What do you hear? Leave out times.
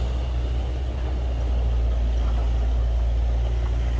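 Diesel engines of a crawler bulldozer and dump trucks running steadily under work.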